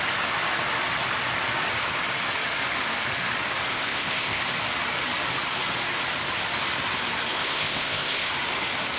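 Steady rushing hiss of flowing muddy water, even and unbroken.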